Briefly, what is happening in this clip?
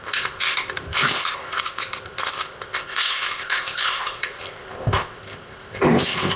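Irregular clicks, clinks and knocks of keys on a key ring and the housing of an FCI MS2 fire alarm pull station being handled as it is unlocked with its key and worked open.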